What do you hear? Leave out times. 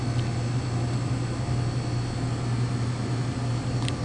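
Steady low hum of vending machines with a refrigerated drink cooler.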